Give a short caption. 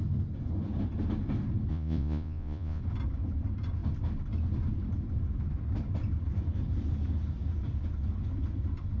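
Passenger train carriage running at speed on the rails, heard from inside: a steady low rumble with scattered clicks from the wheels over rail joints.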